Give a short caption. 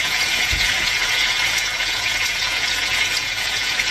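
Chicken pieces sizzling steadily as they brown in a hot casserole pot.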